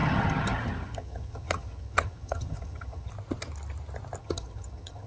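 A hen pecking at mealworms and grain in a plastic tub: scattered sharp taps of its beak on the food and the plastic, one louder tap a little after two seconds in. Before that, for about the first second, there is a steady outdoor hiss.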